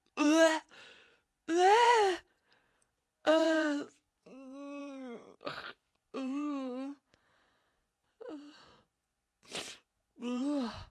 AS092866 disdain
voice of user AS092866
aversion, contempt, despite, despitefulness, disdain, disgust, female, loathing, voice, woman, wordless